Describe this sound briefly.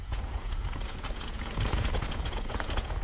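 Downhill mountain bike descending a rough dirt and rock trail: tyres crunching over stones and the bike rattling and clattering over bumps, with a constant low wind rumble on the camera microphone.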